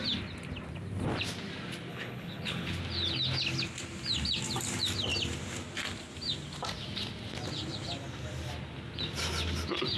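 Young village chicks peeping in rapid, short, high, falling chirps, with lower clucking from a chicken underneath. A couple of sharp knocks come near the end.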